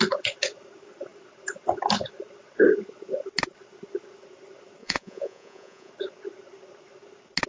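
Computer keyboard keys tapped in a quick run, then single sharp mouse clicks every second or two, over a faint steady hum.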